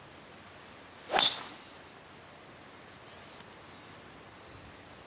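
A golf driver striking a ball off the tee, once, about a second in: a single sharp crack with a brief high ring.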